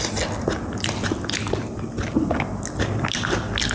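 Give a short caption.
Close-miked eating of soft Maggi instant noodles: wet chewing and lip-smacking clicks.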